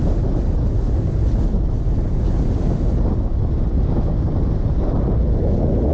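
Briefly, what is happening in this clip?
Heavy wind buffeting on the microphone at road speed, a loud, steady rumble of wind and road noise from a ride along an open highway.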